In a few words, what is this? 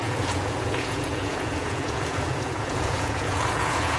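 frying chicken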